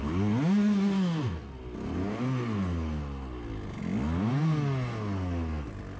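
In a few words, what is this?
dirt bike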